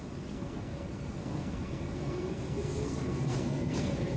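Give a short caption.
Keihan 600-series high-floor tram running on the track.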